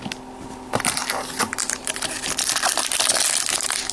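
Foil wrapper of a Pokémon XY booster pack crinkling and crackling as it is taken from the box and handled, starting about a second in.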